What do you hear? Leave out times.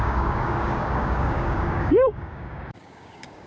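Steady rush of highway traffic with a low rumble, heard from a pedestrian overpass above the road.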